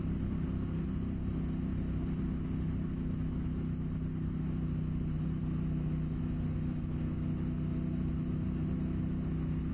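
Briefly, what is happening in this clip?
Motorcycle engine running at a steady cruise on a dirt track, holding an even pitch throughout, with a constant rushing noise over it.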